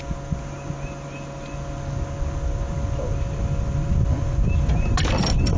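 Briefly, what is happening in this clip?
Electric outboard motor whining steadily, with small bird chirps in the background.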